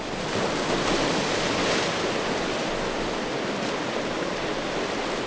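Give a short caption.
Sea waves washing in over a shore of rounded stones.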